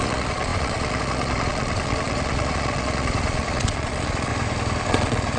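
BMW R1200GS flat-twin engine running steadily at low speed, a low even engine note, with a faint click about three and a half seconds in.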